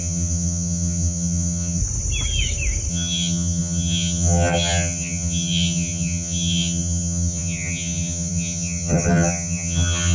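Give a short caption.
A faint, steady, high-pitched insect chorus of crickets or katydids.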